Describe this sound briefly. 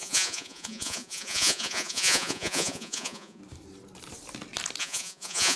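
Baseball card pack wrappers torn open and crinkled by hand, in repeated bursts of crackling with short pauses between packs.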